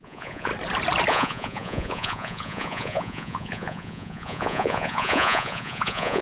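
Water gurgling and splashing, with many irregular small pops; it fades in after a brief gap and cuts off sharply near the end.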